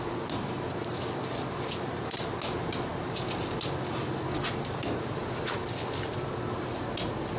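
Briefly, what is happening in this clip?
Charcoal grill crackling, with water-soaked cedar planks charring on the hot grate: irregular sharp pops and clicks over a low hiss.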